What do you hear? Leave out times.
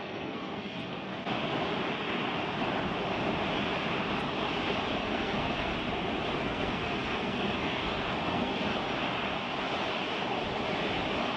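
Four-engined Airbus A380 jet airliner on the ground, its jet engines running with a steady rushing noise.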